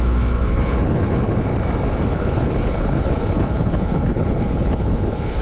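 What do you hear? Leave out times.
Motorboat engine running steadily underway, with wind rushing over the microphone and water noise along the hull.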